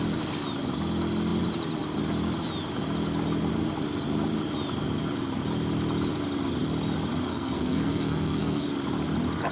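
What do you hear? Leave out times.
Steady chorus of insects such as crickets.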